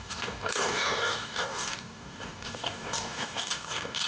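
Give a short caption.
Close-miked chewing of a handful of spicy chow mein noodles, wet and smacking, with many sharp mouth clicks all through.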